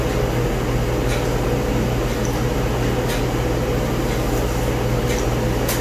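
Steady low hum of room background noise, with a few faint clicks scattered through it.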